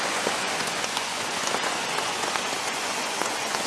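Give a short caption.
Steady rain falling, an even hiss of rain with many individual drops ticking close by.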